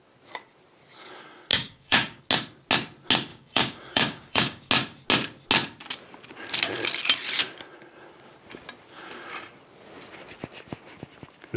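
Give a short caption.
Light metal-on-metal taps and clinks as a turned collar and the bar of an anvil hold-down clamp are seated in the anvil's pritchel hole.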